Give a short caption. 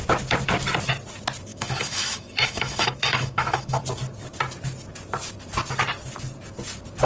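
A thin wooden rolling pin (oklava) rolling out soft yeast dough on a wooden table.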